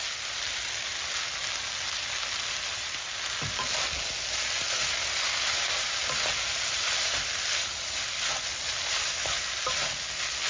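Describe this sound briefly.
Yakisoba noodles with chicken and vegetables sizzling steadily in a frying pan as they are stir-fried with two spatulas.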